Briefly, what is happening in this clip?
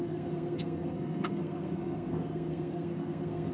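Steady low background hum.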